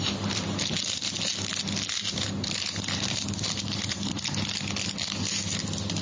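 Crinkling and crackling of a trading-card booster pack's foil wrapper being handled and torn open: a dense, irregular run of crackles lasting about six seconds, over a steady low hum.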